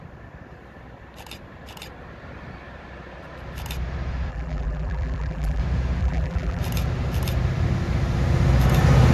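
Diesel freight locomotives (SSR's BRM and VL class) approaching with a train, their engines' low drone growing steadily louder from about three and a half seconds in until they are close by near the end.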